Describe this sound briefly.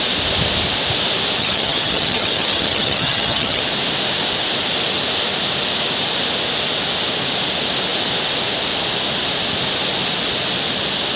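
Heavy rain falling steadily, a dense even hiss with no letup.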